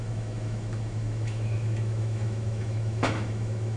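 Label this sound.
steam wand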